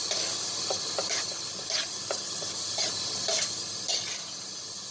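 Metal slotted spatula stirring minced pork and vegetables in a metal wok: a string of short, irregular scrapes and taps of metal on the pan, over a steady hiss.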